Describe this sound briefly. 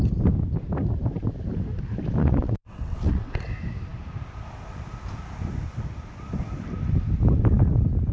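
Wind buffeting a small action-camera microphone in a storm, a heavy low rumble that swells and eases in gusts.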